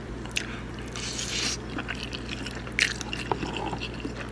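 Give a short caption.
A man chewing a mouthful of spicy noodles close to the microphone, with scattered small wet mouth clicks and soft brief hisses.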